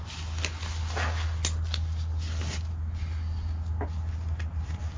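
Scattered light knocks and scrapes of parts and tools being handled during a concrete pump wear-part change, over a steady low hum.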